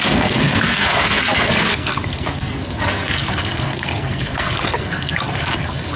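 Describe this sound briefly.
Water splashing and trickling as a wet fishing net is hauled and worked by hand through shallow, weedy water.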